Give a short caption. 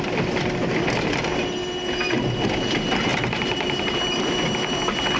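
R32 subway car running along the track, heard from inside at the front window: a steady rumble of wheels on rail with frequent clicks over rail joints.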